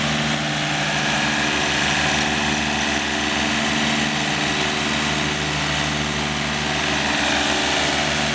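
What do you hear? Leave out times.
John Deere 3720's three-cylinder turbo diesel engine running steadily at a low speed.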